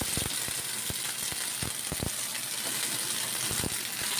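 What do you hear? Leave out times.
Green beans and baby corn stir-frying in a stainless steel wok: steady sizzling with frequent clicks and scrapes of a wooden spatula against the pan.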